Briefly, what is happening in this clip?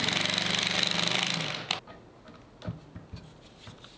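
Cordless impact driver hammering wood screws home, in two bursts of rapid rattling with a steady whine.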